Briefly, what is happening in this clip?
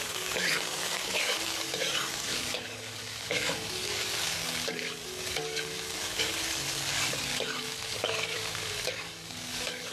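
Fried rice sizzling in a large metal wok while a metal spatula stirs and turns it, scraping and clacking against the wok many times over the steady hiss of the frying.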